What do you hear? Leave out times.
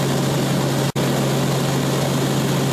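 Helicopter in flight heard from inside the cabin: a loud, steady drone of engine and rotor with a strong low hum. The sound dips very briefly a few times.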